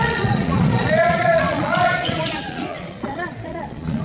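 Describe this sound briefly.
Basketball bouncing on a hardwood gym floor amid players' and spectators' shouts, echoing in a large hall.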